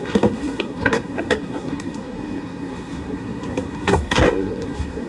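Cardboard smartphone box being handled on a tabletop: a few light taps and scrapes, then a louder knock about four seconds in as the box is laid down flat on the table.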